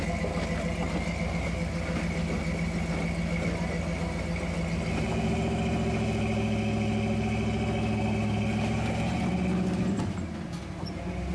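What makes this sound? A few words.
buggy engine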